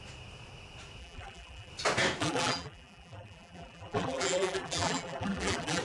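Sheet-metal door skin being shifted by hand on its door frame: a short burst of metallic clunks and rattles about two seconds in, then a longer run of them from about four seconds.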